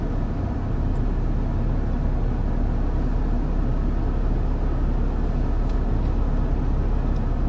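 Steady road-traffic rumble from cars on a busy road, rising a little about a second in.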